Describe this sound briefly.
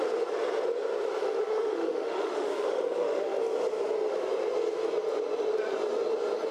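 Radio-controlled scale model trucks running on a hard indoor track: a steady mechanical whir with scraping and rattling, unbroken throughout.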